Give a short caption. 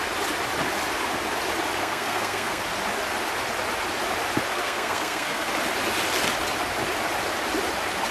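Steady rushing of a flowing river close by.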